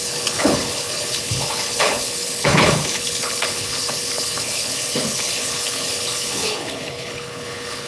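Steady background hiss with a faint constant hum, broken by a few soft knocks and rustles from things being handled, the clearest about two and a half seconds in.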